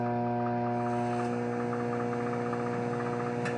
microwave;brrr
buttons, everyday, microwave, power